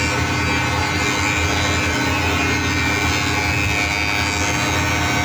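Electric hair clipper running with a steady hum.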